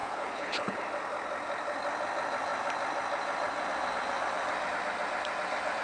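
Heavy tractor-trailer trucks hauling oversize wind-turbine tower sections, running steadily at low speed. A faint high whine sounds through the middle, and a few light ticks stand out.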